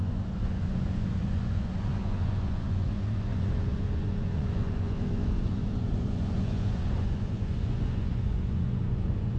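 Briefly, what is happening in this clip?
Motorcycle engine running steadily at road speed, with wind rushing over the microphone.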